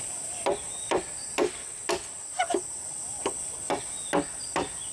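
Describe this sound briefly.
Insects droning steadily at a high pitch.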